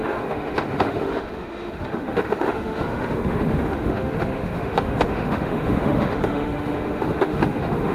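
DIY electric railcart rolling along old rusted track: a steady low rumble of its wheels on the rails with scattered clicks and knocks, and wind on the microphone. It gets louder about three and a half seconds in and again near the end.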